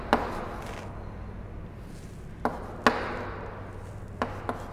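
Chalk writing on a blackboard: a handful of sharp taps as the chalk strikes the board, some followed by short scratchy strokes.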